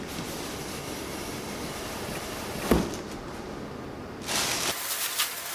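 Plastic air-cushion packing crinkling and rustling as it is handled and pulled out of a cardboard box, with a single knock about halfway through; the crinkling grows louder and sharper in the last two seconds.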